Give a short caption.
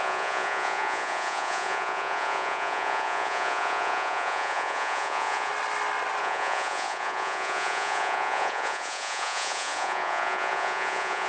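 Yamaha two-stroke outboard motor running at speed under way, with water and wind noise from the hull and wake; its pitch dips and recovers several times, and the owner feels the engine is acting up again.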